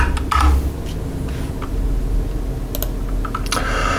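Typing on a computer keyboard: a few keystrokes in the first half-second, then a quiet stretch with a few faint key clicks near the end.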